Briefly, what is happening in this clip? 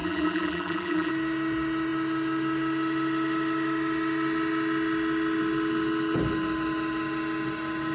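Hydraulic lift of a VMI AR160 overturnable spiral mixer running steadily with a constant whine as it raises and tilts the mixer head and bowl.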